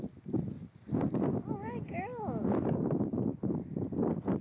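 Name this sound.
sheep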